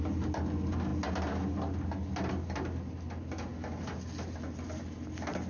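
Stirring pole knocking and scraping inside a plastic digester vessel as thick digestate is stirred and the bottom scraped, in irregular knocks and clicks. A steady low hum runs underneath.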